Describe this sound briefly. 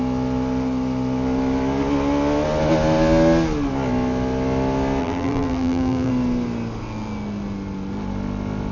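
Bajaj Pulsar 200RS single-cylinder engine breathing through its stock air filter while the bike is ridden.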